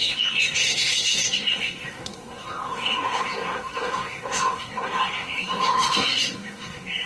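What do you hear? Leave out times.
Parrots screeching and squawking on and off, played back through a computer's speakers.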